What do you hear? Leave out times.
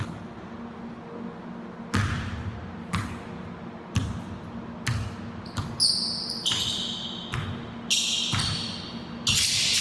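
Basketball dribbled on a hardwood gym floor, its bounces echoing around the large hall.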